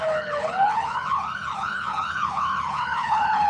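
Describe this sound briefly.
Several fire-truck sirens sounding at once.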